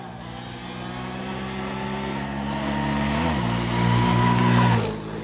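Two sport quads racing flat out toward the listener, a Yamaha Banshee 350 two-stroke twin and a Yamaha Raptor 700 four-stroke single, their engines at high revs. The engines grow steadily louder, with a brief dip in pitch about three and a half seconds in.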